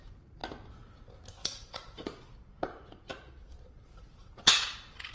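Side cutters snipping through the plastic obstruction inside a pet-dryer blower's air passage: a series of sharp clicks and snaps, the loudest about four and a half seconds in.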